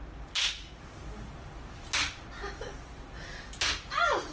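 Three sharp slaps of a belt striking a person's backside, about a second and a half apart. The last two are followed by short cries, the one after the third falling in pitch.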